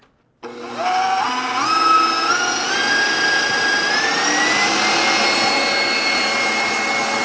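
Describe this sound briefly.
KitchenAid stand mixer whipping meringue with its wire whisk.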